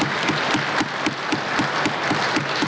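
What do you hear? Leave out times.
Applause in the legislative chamber after a guest in the gallery is recognised.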